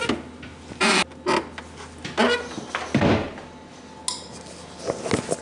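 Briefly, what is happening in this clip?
Kitchen clatter from items being handled at a counter: a run of knocks, clinks and short scrapes or creaks.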